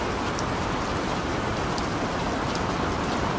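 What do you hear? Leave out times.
Steady rain falling: an even hiss with scattered sharp ticks of single drops landing.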